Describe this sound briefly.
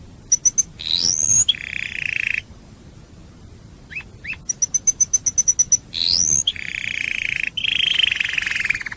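Domestic canary singing in phrases of rapid rolling trills and rising whistled notes, with short pauses between phrases.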